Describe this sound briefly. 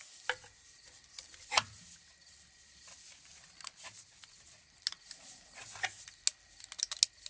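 Small sharp clicks and taps of a plastic toy eye model's parts being handled and fitted together by gloved hands, with light rubbing in between.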